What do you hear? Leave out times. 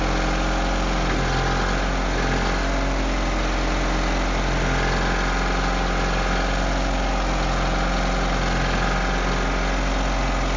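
Allis-Chalmers HD5 dozer's Detroit Diesel 2-71, a two-cylinder two-stroke diesel, running steadily.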